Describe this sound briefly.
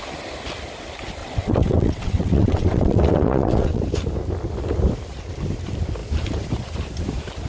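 Wind buffeting the microphone as a low rumble.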